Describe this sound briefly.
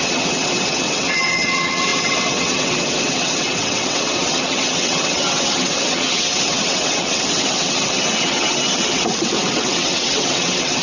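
Plastic injection molding machine running through a mold cycle: a steady mechanical hiss and hum.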